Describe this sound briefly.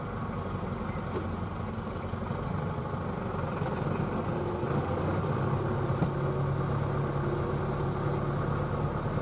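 Tractor engine running under way, heard from inside its cab.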